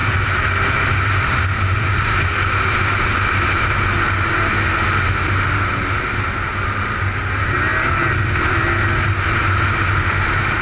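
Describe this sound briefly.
Snowmobile engine accelerating.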